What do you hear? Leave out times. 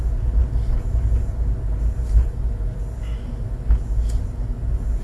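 Motorhome driving along a tarmac road, heard from inside the cab: a steady low engine and road rumble with a few light knocks and rattles.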